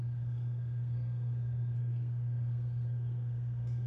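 A steady low hum that does not change, with no other distinct sound.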